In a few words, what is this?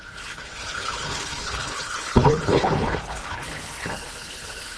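sink sprayer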